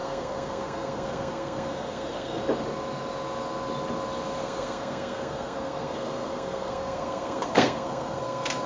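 Keihan 8000 series electric train standing at the platform, its onboard equipment humming steadily with a constant tone. A short, loud burst of noise comes about eight seconds in, followed a second later by a fainter hiss.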